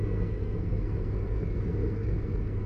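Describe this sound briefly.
Class 153 diesel railcar running at a steady speed: a steady drone from its underfloor Cummins diesel engine with the rumble of wheels on rail. There is a constant low hum, with no rail-joint clicks and no change in pace.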